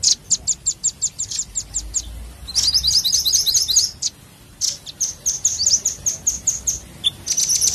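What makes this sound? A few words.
bird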